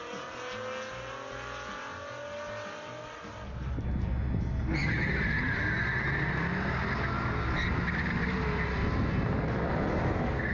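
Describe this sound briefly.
Drag car accelerating hard down the strip, its engine rising in pitch.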